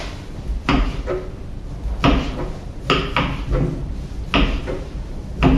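Kitchen knife slicing boiled chicken breast into strips, the blade knocking down onto the cutting board in irregular strokes about once a second.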